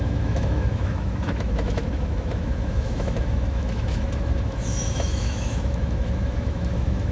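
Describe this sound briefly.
Semi-truck's diesel engine running with a low steady rumble, heard inside the cab while it pulls a B-train trailer slowly through a tight turn.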